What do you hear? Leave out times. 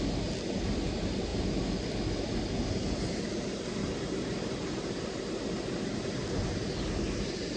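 Loud, steady engine and running-gear noise heard from inside a military vehicle.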